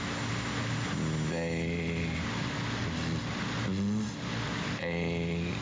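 A man's voice slowly sounding out a word from letter tiles, with a few drawn-out vowel and nasal sounds that glide in pitch, over a steady tape hiss.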